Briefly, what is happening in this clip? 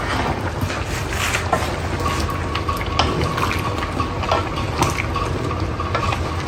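Chop suey vegetables bubbling in broth in an aluminium pan.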